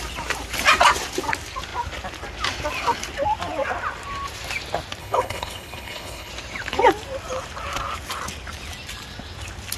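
Hens clucking at intervals with short, scattered calls. A couple of sharp knocks about half a second in are the loudest sounds.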